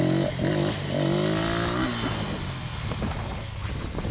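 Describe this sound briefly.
Yamaha Exciter 150 underbone motorcycle's single-cylinder engine running under way, with three hard bursts of throttle where the revs climb steeply.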